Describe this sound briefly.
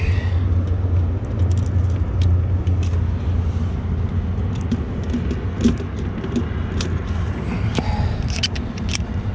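Steady low rumble, with scattered clicks and light knocks of a screwdriver and gloved hands working on wiring terminals in a rooftop HVAC unit's control panel.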